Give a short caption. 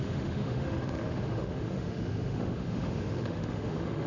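Relativity Space's Terran 1 rocket climbing under the thrust of its nine methane-fuelled Aeon 1 first-stage engines: a steady, loud, deep rumble with a faint high tone running through it.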